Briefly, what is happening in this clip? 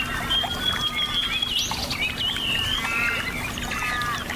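Many birds chirping and whistling over and across each other, a dense chorus of short, fast calls, over a steady rush of water and a constant low hum.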